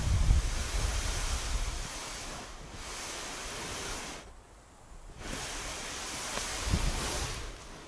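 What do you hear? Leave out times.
Hand-cranked spiral ice auger boring a hole through river ice: a rough scraping start.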